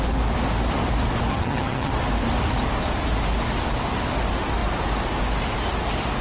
Walking Festival of Sound
13 October 2019
Under metro bridge, rain, tweeting brids, LNER train
England, United Kingdom, 13 October 2019